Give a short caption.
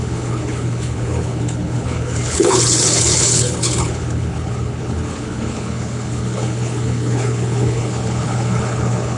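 Steady low hum with a faint hiss, typical of a small restroom's room tone.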